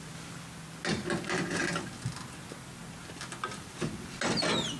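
Clattering wooden knocks and rattles from a wooden hand cart being handled, in two bouts: one about a second in and one near the end, the second with a brief high falling squeak. A low steady hum runs underneath.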